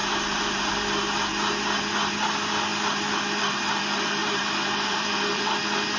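Electric blender running steadily at full speed, puréeing grapes into juice in a plastic jar. It cuts off suddenly near the end.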